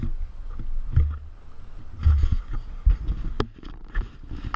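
Low, uneven rumbling on the microphone of a camera riding a moving narrowboat, surging a couple of times, with a sharp click about three and a half seconds in.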